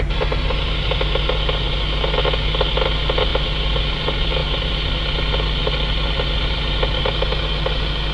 hosingen, centre d'intervention, signals and alarm sounds - hosingen, centre dintervention, radio communication
Here a short example of radio communication, a technique that is nowadays not so often in use anymore in the daily praxis of the operational briefings.
Hosingen, Einsatzzentrum, Funkverbindung
Hier ein kurzes Beispiel einer Funkverbindung, eine Technik, die heutzutage im täglichen Leben der Einsatzbesprechungen nicht mehr so oft genutzt wird.
Hosingen, centre d'intervention, communication radio
Maintenant un petit exemple de communication radio, une technique qui n’est plus aussi utilisée aujourd’hui dans la pratique des relations opérationnelles.